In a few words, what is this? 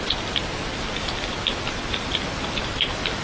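clicking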